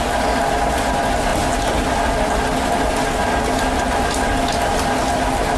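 Steady rain falling, with scattered single drops ticking through it.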